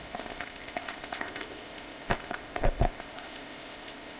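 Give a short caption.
Scattered clicks and knocks heard underwater through the camera housing.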